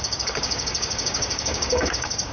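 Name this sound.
jigsaw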